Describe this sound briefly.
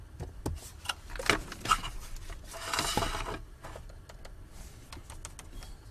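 Scattered hard-plastic clicks and knocks from a pickup's dash faceplate and heater-control panel being handled.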